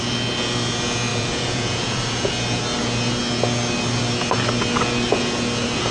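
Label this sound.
hum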